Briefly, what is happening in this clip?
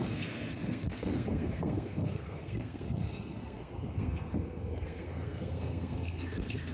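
Old farm tractor engine running steadily as the tractor drives along, a continuous low drone with a rough, uneven texture over it.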